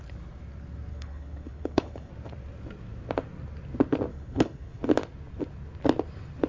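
Scattered short, sharp clicks and taps, about a dozen, coming irregularly from about a second in, over a low steady hum.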